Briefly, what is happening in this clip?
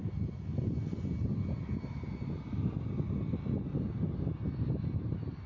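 Jet airliner engines running on the airfield: a steady low rumble with a faint high whine.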